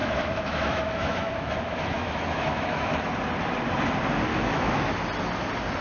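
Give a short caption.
Vintage tram rolling away along street rails.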